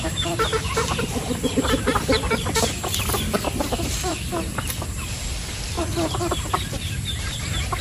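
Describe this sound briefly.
Flock of free-range chickens clucking as they feed, with short scattered calls over a continuous rapid high ticking chirr.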